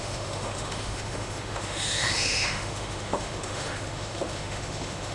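Thick, oily chicken chaap gravy simmering in a frying pan as a spatula stirs it: a steady sizzle with wet squelching, a louder swish about two seconds in and a light knock of the spatula against the pan a second later.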